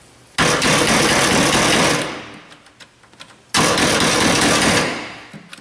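Two loud bursts of rapid knocking at a power window motor, each about a second and a half long, the first about half a second in and the second near the middle. The motor is being worked on to free it, and it stays stuck, the sign of a failed motor.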